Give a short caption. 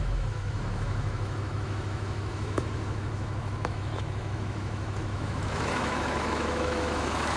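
Caterpillar 3306B direct-injection inline-six diesel running.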